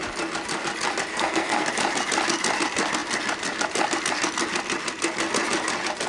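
Unitree A1 robot dog's leg motors running as it walks, a steady whine under rapid, even mechanical clicking from its joints and gait.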